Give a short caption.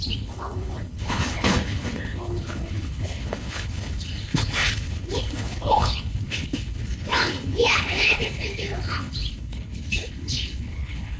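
Outdoor village ambience: children's voices in the distance, with birds chirping and a steady low background rumble.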